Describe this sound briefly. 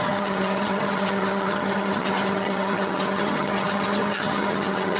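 Steady low hum and hiss of room tone.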